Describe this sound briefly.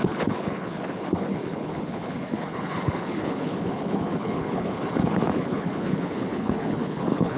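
Automatic car wash heard from inside the car: a steady rush of water spray and cloth brushes washing over the body, with scattered knocks as the brushes and wash equipment strike the car.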